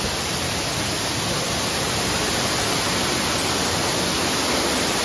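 Waterfall inside a cave pouring down steadily: a constant, even rush of falling water.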